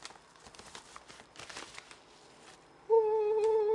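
Yellow padded paper envelope rustling and crinkling as a box is slid out of it, then, about three seconds in, a man's long, drawn-out 'ooh'.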